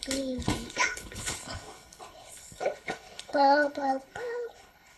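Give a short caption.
A toddler babbling in short, high-pitched vocal bursts with pauses between them, no clear words, mixed with light clicks from handling the plastic parts.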